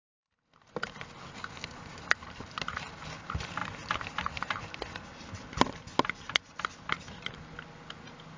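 Rapid irregular clicks, taps and knocks of things being handled, dense for several seconds and then thinning out, over a faint steady hum.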